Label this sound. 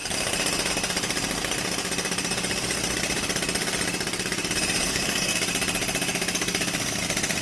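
power tool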